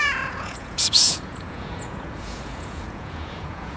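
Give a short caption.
Tabby-and-white domestic cat meowing.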